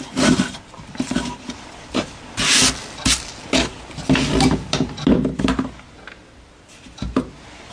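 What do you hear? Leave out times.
Handling noise on a work table as a metal switch box with its plug cord and hand tools are moved, slid and set down: a string of irregular rubs, scrapes and knocks.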